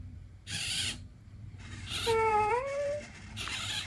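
Elephant Robotics metaDog robot dog playing its sad whining dog sounds through its speaker, its response to the voice command "be sad". A couple of short breathy huffs come first, then a drawn-out whine about two seconds in and another near the end.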